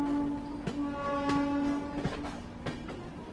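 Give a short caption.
Train horn sounding in repeated blasts of one steady pitch.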